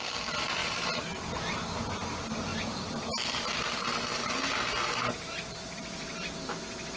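Electric arc welding of steel rebar: the crackling sizzle of the arc. It eases around a second in, picks up again about three seconds in, and stops about five seconds in.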